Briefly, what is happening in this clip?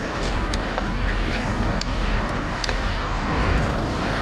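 Mountain bike rolling along a dirt trail: an even tyre and trail noise, with sharp clicks and rattles from the bike over rough ground. Deep irregular rumbling from wind buffeting the microphone runs under it.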